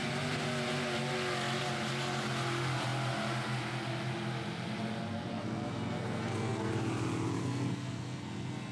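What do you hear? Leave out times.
Dirt-track modified race cars running hard on the track with their V8 engines at high revs, the note rising and falling as they go through the turns.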